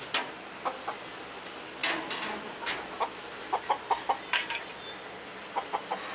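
Chickens clucking: short, sharp clucks in scattered bunches, with a quick run of them about halfway through and three more near the end.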